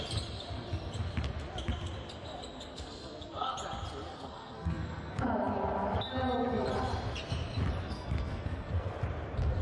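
A basketball being dribbled on a hardwood gym floor, with repeated bounces echoing in a large hall. Onlookers' voices are heard throughout, and a voice calls out loudly about five and a half seconds in.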